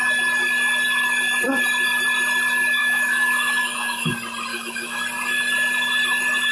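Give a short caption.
Live-bee removal vacuum running with a steady hum, its suction turned down low for collecting bees.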